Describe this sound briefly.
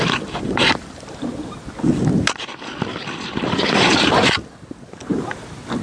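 Small boat on choppy sea: irregular swishing bursts of water and gear noise with a few sharp knocks, while a hooked fish is played on a hard-bent rod.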